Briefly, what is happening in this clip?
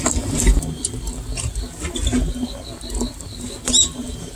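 Wood fire burning in the firebox of a Korean ondol floor-heating system: faint scattered crackles and pops over a low rumble.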